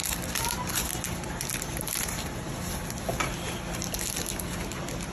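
Foil booster-pack wrappers crinkling as they are handled, in quick clusters of sharp crackles.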